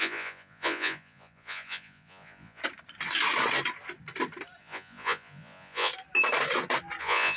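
Irregular metal clinks, taps and scrapes of tools and parts being handled on an opened-up diesel engine, with a longer scraping rush about three seconds in and a close run of taps near the end.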